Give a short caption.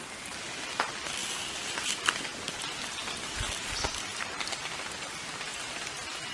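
Shallow creek trickling steadily over stones, with faint scattered drips and ticks.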